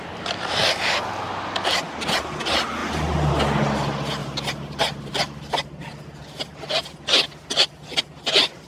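Rake scraping grass clippings across brick pavers in short, repeated strokes. A low hum swells and fades around the middle.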